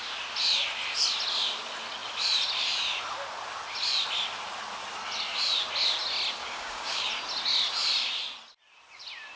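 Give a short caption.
Small songbirds chirping and twittering in a dense, busy chorus over a steady background hiss.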